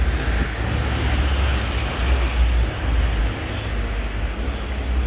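Road traffic noise: vehicles running past on a road, a steady low rumble.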